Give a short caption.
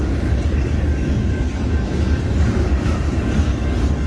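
Freight train of Herzog ballast hopper cars rolling steadily past, a continuous low rumble of wheels on rail with a few brief clanks.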